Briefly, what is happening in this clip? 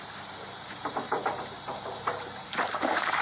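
A long-handled landing net sweeping through a fish tank to scoop out jade perch.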